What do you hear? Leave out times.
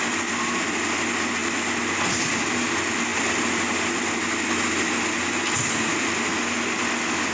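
Trailer-mounted diesel concrete pump running steadily under load.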